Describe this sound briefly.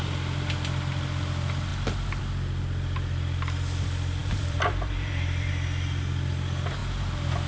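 Compact excavator's diesel engine running steadily while the bucket digs into a soil bank. A few sharp knocks from the digging come through.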